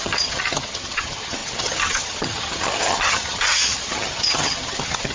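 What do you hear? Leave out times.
Steady rain pattering, with scattered knocks and short metallic clinks as tarp poles are handled and set down on gravel.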